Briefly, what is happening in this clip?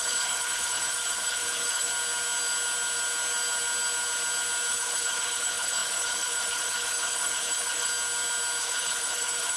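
DeWalt router on a Lowrider2 CNC spinning a 1/8-inch two-flute upcut bit as it mills quarter-inch aluminum plate: a steady high whine over the steady rush of a shop vacuum pulling away the chips.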